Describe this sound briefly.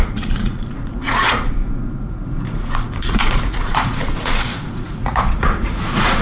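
Trading card packs being torn open and handled: wrappers crinkling and tearing in irregular crackles, with cards and packs rustling.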